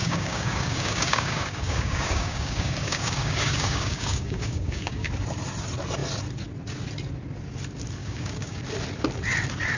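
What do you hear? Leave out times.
Dry sand-cement chunks crumbled by hand into a tub of muddy water: a steady gritty crunching and pattering of falling grit and water, with many small clicks, over a constant low rumble.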